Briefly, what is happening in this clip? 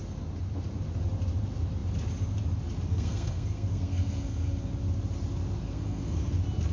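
Minibus engine and road noise heard from inside the passenger cabin while driving: a steady, loud low drone and rumble.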